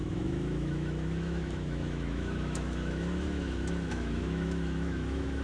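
Polaris RZR side-by-side's engine picking up from a low idle a moment in, then pulling steadily at crawling speed with small rises and dips as the throttle is worked. A few faint clicks sound over it.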